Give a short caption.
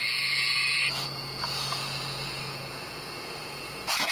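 Briggs & Stratton single-cylinder engine converted to run on compressed air.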